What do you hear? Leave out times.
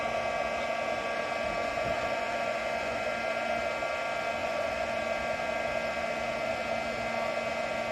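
Handheld electric heat gun running steadily: an even rush of blown air with a constant whine from its fan motor.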